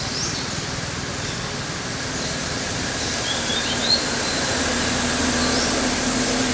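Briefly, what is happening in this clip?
Outdoor background noise with a low steady hum, and a few short, high rising chirps scattered through it.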